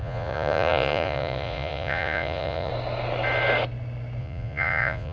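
EAS end-of-message data bursts over AM radio: three short two-tone warbling bleeps about a second and a half apart, over static hiss. They mark the end of the monthly test broadcast.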